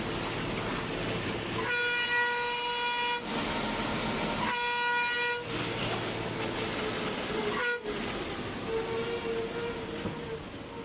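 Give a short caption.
Bus engine and road noise inside the bus as it runs down a hill road.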